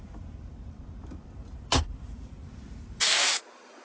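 Muffled rumble of a phone camera being handled, with a sharp click about two seconds in. A short, loud burst of hiss follows near the end, after which the rumble stops.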